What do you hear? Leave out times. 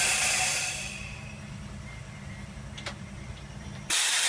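Detroit Diesel engine of a Budd RDC railcar running steadily with a low hum, heard from inside the car.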